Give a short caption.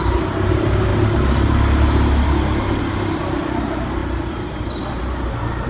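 Street traffic noise.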